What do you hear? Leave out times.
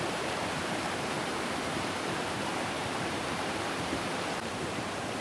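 Creek water rushing steadily over rocks.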